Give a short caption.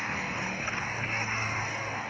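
Shortwave static from a Tecsun PL-310ET portable receiver's speaker, tuned to 12104 kHz: a steady rushing hiss that swells and fades slowly, as a weak signal drifts in and out of the noise.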